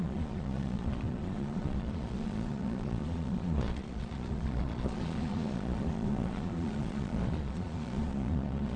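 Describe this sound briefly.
A small fishing boat's motor running steadily under way, a constant low drone, with wind buffeting the microphone and water rushing past the hull.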